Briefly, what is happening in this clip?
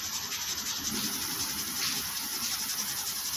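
Steady high-pitched hiss with a faint chirr, and light rustles and taps here and there.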